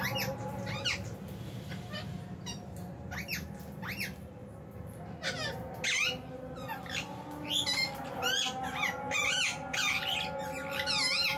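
Lovebirds giving short, shrill chirps and squawks, a few scattered at first, then coming thick and fast in the second half, over a steady background hum.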